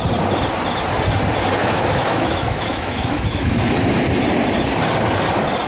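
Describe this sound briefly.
Small waves washing up onto a sandy beach.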